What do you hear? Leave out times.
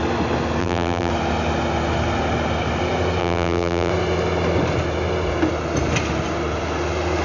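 Electric motors and gears of an RC Huina excavator whirring, their pitch rising and falling as the arm and tracks move.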